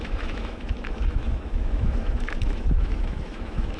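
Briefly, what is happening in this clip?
Mountain bike ridden over rough trail: wind rushing on the microphone over the rattle and clatter of the bike and tyres on the ground.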